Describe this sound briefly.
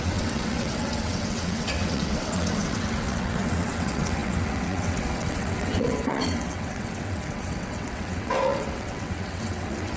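Goat udder pieces deep-frying in a pot of hot oil: a steady sizzle and crackle.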